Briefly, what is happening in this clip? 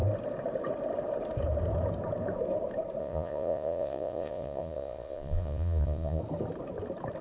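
Underwater ambience as picked up by a submerged camera: a steady muffled rush of water.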